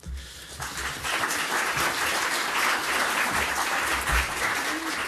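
Audience applause: scattered claps at first, swelling within about a second into steady clapping.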